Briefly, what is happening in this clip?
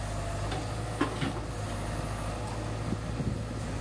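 Caterpillar excavator's diesel engine running steadily under load, with a hydraulic whine that rises and falls as the boom and bucket swing. Scattered sharp knocks and splashes come from the steel bucket scooping and dropping wet mud.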